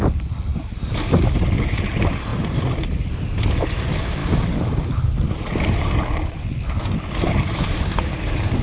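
Downhill mountain bike rolling fast down a loose gravel trail: heavy wind rumble on the microphone, tyres crunching over stones and frequent sharp rattles and knocks from the bike.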